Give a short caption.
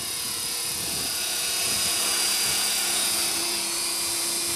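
Belt CP electric radio-controlled helicopter in flight: a steady high-pitched motor and gear whine with the whir of its rotor blades.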